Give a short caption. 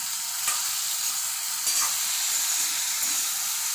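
Sliced potatoes sizzling in oil in an iron kadai, with a steady hiss.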